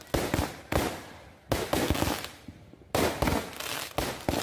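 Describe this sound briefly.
Aerial fireworks going off in quick succession.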